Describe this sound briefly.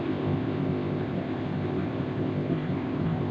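Steady whirring hum and hiss of a kitchen exhaust fan running over the stove.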